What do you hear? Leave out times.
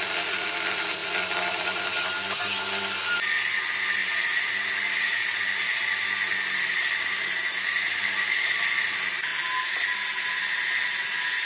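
Handheld electric angle grinder with a cut-off disc cutting a steel bar, running steadily under load.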